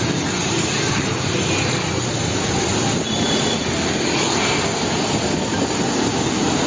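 Mercedes-Benz OH1526 coach bus driving past: steady diesel engine noise and road noise.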